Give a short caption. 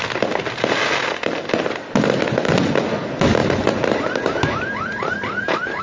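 Fireworks display: aerial shells bursting with repeated sharp bangs and crackle.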